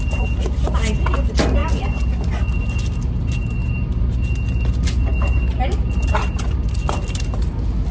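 A dog's claws clicking and scrabbling on a concrete floor as it jumps for a ball and then runs off after it. Underneath is a steady low rumble, and a thin high tone keeps cutting in and out.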